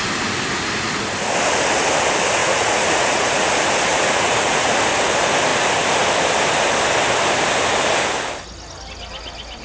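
Waterfall tumbling down rock ledges: a steady rush of water that swells about one and a half seconds in and cuts off suddenly near the end.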